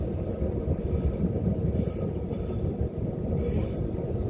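Heritage electric tram running along the track, a steady low rumble of wheels on rail, with a few brief high-pitched wheel squeals.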